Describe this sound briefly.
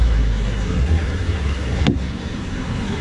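Hood latch on a Jeep Wrangler being worked by hand.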